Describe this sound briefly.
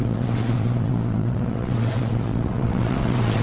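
2018 Nitro Z20 bass boat under way.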